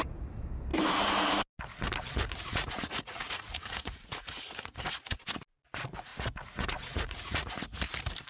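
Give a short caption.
A printer running as it feeds out a printed sheet.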